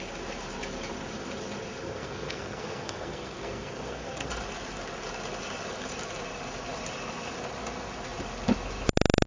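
Z scale model freight train running along the track: a faint steady whirr with scattered light clicks. Near the end a short thump, then a brief loud rapid stutter, and the sound cuts off.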